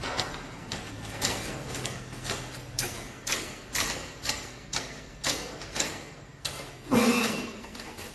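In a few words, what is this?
wrench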